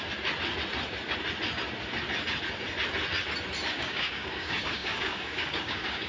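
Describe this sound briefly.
A freight train of BOXN HS open wagons rolling past close by, steel wheels clattering over rail joints with a high squeal at times.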